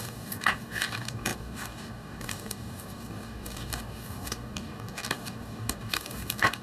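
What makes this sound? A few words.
card pack wrapper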